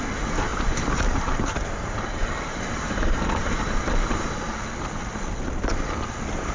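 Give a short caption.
Mountain bike descending a rough dirt trail: tyre rumble and wind on the microphone, with frequent knocks and rattles from the bike over the rough ground.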